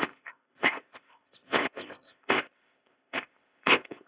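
A hoe blade scraping and chopping through grass and weeds on dry soil, a series of short strokes about every half second to second, the blade dragged along the ground rather than lifted. A few short bird chirps sound in the middle.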